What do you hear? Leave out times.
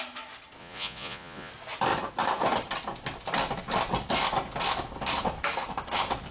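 Ratchet wrench clicking rapidly as the bolts on a garage door panel's hinges and roller brackets are loosened.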